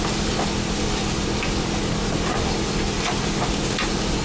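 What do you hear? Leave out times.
Scrambled eggs cooking in a large skillet while a silicone spatula stirs and scrapes them around the pan, with occasional sharp taps of the spatula on the pan. A steady low hum runs underneath.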